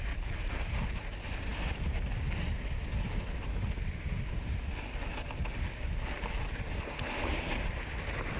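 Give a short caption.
Mountain bike descending a loose dirt trail: wind buffeting the microphone over the noise of tyres rolling on dirt and the bike rattling.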